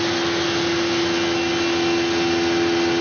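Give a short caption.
Machine tool cutting and threading the neck of an aluminium scuba cylinder.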